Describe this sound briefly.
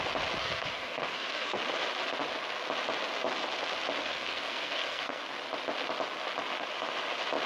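Fireworks crackling: a dense, steady stream of many small sharp pops from crackle-effect firework stars, with no single big bang.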